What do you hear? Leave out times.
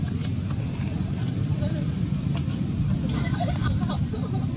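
Steady low outdoor rumble, like distant traffic or wind.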